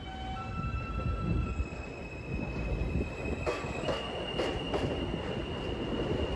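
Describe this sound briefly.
Alstom R160A subway train accelerating away from the platform.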